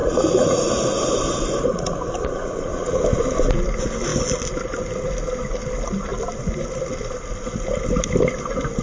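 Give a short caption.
Scuba regulator underwater.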